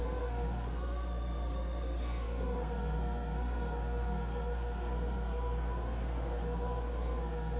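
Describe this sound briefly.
Electric leather edge burnisher running with a steady whine while the edge of a leather belt loop is pressed against its spinning grooved drum.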